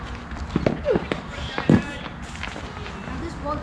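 A few sharp knocks, the loudest about two seconds in, among a batsman's shuffling steps on the net's artificial turf as he moves into a shadow cover drive. Faint voices near the end.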